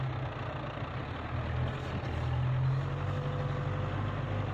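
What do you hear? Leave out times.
Belarus 510 tractor's diesel engine running under load as the tractor drives up a sandy slope.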